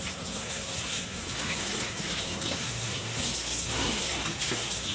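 Water running steadily from a garden hose into a plastic basin of plastic kitchenware while the containers are rinsed and washed by hand.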